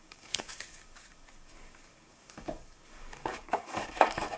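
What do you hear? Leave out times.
Game cards being handled by hand.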